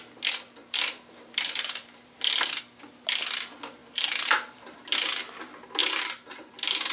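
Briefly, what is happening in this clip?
Hand ratchet running bolts down on an engine's oil pump and sump baffle.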